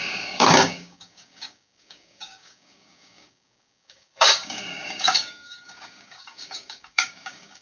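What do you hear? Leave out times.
Metal parts of a microwave being pulled apart by hand and with pliers: scattered clinks and knocks of sheet steel and tool.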